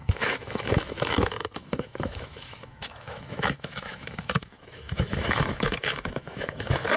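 Cardboard shipping box being opened by hand: flaps scraping and flexing as they are pulled back, and crumpled packing paper inside crinkling, in irregular bursts with sharp clicks.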